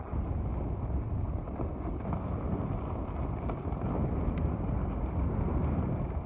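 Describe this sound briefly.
Steady wind rush over the microphone of a skier moving downhill, mixed with the scrape of skis on packed, groomed snow.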